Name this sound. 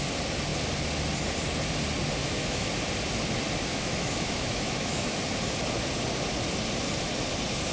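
cicada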